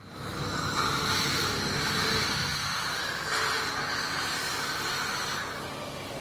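Dental suction hose drawing air at the patient's mouth: a steady hiss that eases a little near the end.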